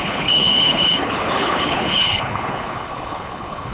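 Wind rushing over the camera microphone as a tandem paraglider flies. A high steady tone sounds about half a second in for under a second, with a shorter, weaker one about two seconds in.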